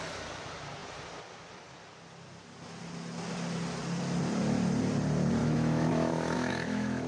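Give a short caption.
A motor vehicle's engine running over a steady background hiss.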